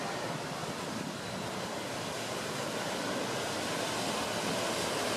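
Steady rushing noise of water and wind heard from aboard a moving river boat, growing a little louder toward the end.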